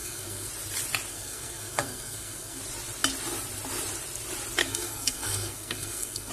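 Green beans and tomato sizzling as they fry in a pressure cooker pot, stirred with a wooden spoon that knocks against the pot's side a few times.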